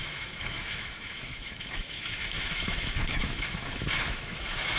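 Skis sliding and carving on packed snow, a steady scraping hiss with a couple of louder scrapes a little past the middle, over wind buffeting the microphone.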